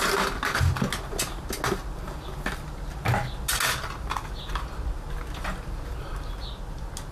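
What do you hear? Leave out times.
Metal clicks, clunks and rattles of a desktop PC's steel case and drive cage being taken apart by hand.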